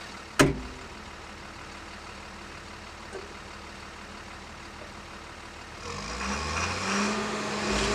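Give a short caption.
Cat D6K crawler dozer's diesel engine running at low speed.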